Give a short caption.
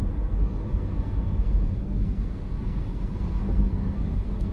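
Steady low road and tyre rumble of a car cruising on a wet highway, heard from inside the cabin.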